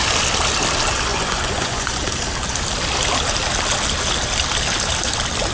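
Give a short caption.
River water running and trickling steadily.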